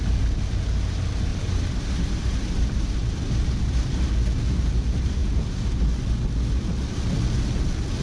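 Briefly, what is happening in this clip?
Car cabin road noise while driving in rain: a loud hiss of rain and tyres on the wet road over a low rumble.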